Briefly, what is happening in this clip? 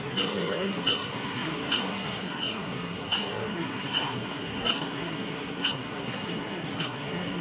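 Seabirds calling over a steady wash of surf.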